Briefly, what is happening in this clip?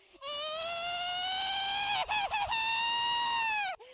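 The 'guy crying like a little girl' meme sound: a man's high, drawn-out wailing cry.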